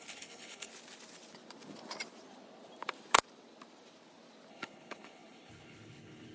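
Plastic bag crinkling as pizza dough is worked out of it onto the board, then a single sharp knock about three seconds in as a steel bench scraper is set down on the plastic cutting board, with a few lighter taps around it. A low steady rumble starts near the end.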